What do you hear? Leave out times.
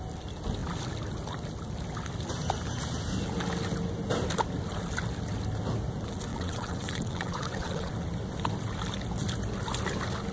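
Kayak paddle strokes in lake water, faint splashing over a steady outdoor hiss.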